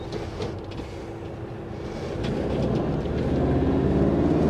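Camper van's engine running under way, pulling harder, with its pitch and level rising over the second half.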